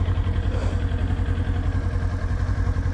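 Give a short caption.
Kawasaki Ninja 400's parallel-twin engine idling steadily with the bike stopped.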